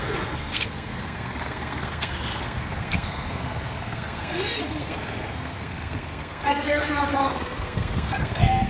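Steady low rumble of a moving road vehicle heard from inside it. People's voices talk over it in the last few seconds.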